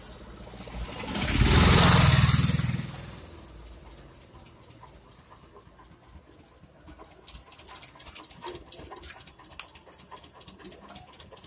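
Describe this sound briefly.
A screwdriver working at the nuts of a gas stove's auto-ignition unit, giving many small clicks and scrapes of metal on metal.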